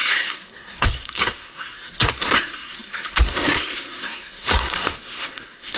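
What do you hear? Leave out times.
Shovel digging into forest soil.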